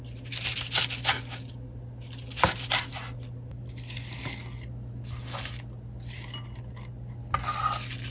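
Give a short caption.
Kitchen knife slicing and splitting green garlic stalks on a wooden cutting board: irregular taps of the blade on the board and crisp scraping cuts through the stalks.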